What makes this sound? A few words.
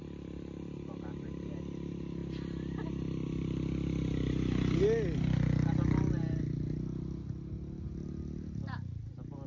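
motorcycle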